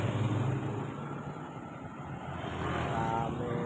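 Road traffic passing close by: the low rumble of a tank truck pulling away fades over the first second, then a car and approaching motorcycles run on. A short steady tone sounds near the end.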